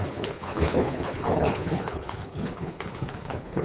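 Soft, irregular thumps and rubbing of a toddler climbing and sliding on an inflated vinyl bouncy house.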